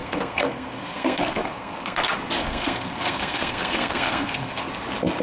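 Cellophane wrapping on an Easter basket crinkling and rustling as a baby pushes against it, busiest about two and a half to three and a half seconds in.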